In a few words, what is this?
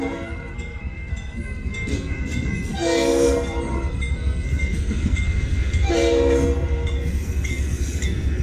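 train horn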